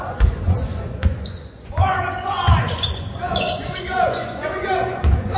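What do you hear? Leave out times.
Basketball dribbled on a hardwood gym floor amid crowd voices and shouts.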